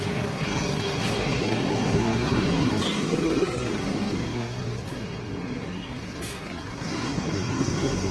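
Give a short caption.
Diesel city buses running and pulling away in street traffic, across several spliced clips.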